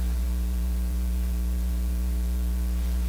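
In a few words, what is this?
mains hum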